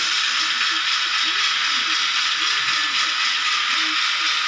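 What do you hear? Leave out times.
Class 08 diesel shunter running, a steady mechanical noise with a fast, even clatter.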